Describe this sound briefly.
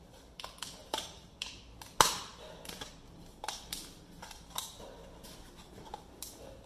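Hard plastic switch plate clicking and knocking against the wall and switch box as the wiring is pushed in behind it: a string of irregular sharp clicks and taps.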